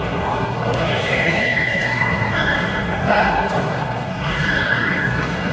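Badminton shoes squeaking on the court floor: several sharp, high-pitched squeaks, each under a second long, as players push off and stop.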